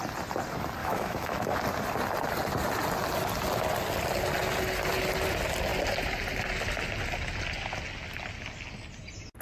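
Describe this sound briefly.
Vehicle tyres crunching slowly over a gravel road.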